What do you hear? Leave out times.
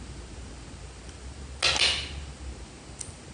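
Sharp clicks and taps from a glass nail polish bottle and its brush cap being handled, over quiet room tone.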